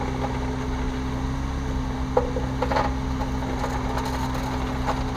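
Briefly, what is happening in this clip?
Yanmar VIO20-4 mini excavator's diesel engine running steadily while the machine works its arm and bucket and swings its upper structure, with a higher whine that comes and goes.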